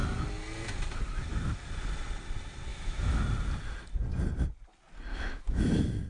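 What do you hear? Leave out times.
Suzuki GSX-R 750 K4 inline-four motorcycle engine running under heavy wind noise.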